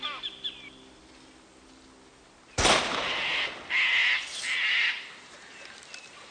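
Birds calling, then a single sharp handgun shot about two and a half seconds in, followed by two harsh bird squawks.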